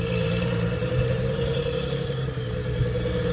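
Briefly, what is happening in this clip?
Chairlift machinery running.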